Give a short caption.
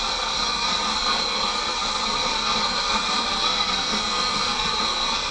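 Steady idling-engine hum and traffic noise picked up by a dashcam microphone inside a stopped car, with no sudden sounds.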